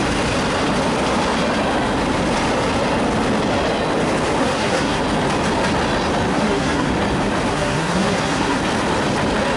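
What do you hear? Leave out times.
Union Pacific freight train's cars rolling past: a steady heavy rumble with the wheels clattering over the rail joints.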